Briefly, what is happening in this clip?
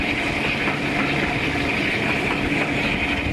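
Class 52 'Western' diesel-hydraulic locomotive D1013 working hard under load, its twin Maybach engines heard from an open coach window behind it, along with rushing wind and the running of the train.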